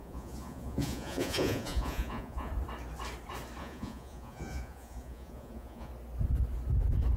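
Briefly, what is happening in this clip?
Scattered metal clunks and knocks from an engine hoist and the engine hanging on it as it is lowered and worked into a truck's engine bay.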